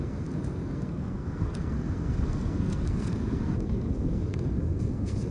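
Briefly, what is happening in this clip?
Steady, uneven low rumble of wind buffeting the microphone on an open beach, with a few faint sharp crackles and clicks from a small driftwood fire being fed with sticks.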